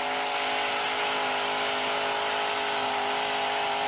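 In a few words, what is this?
truck engine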